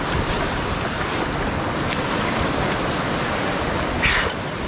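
River rapids rushing steadily. A short, louder hiss breaks through about four seconds in.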